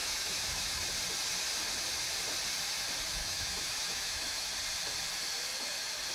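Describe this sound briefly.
Steady, loud hiss of escaping steam from a 1924 Baldwin 2-8-0 Decapod steam locomotive.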